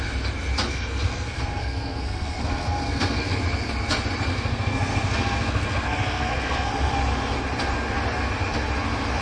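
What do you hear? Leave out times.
Moving train running on the rails: a steady low rumble.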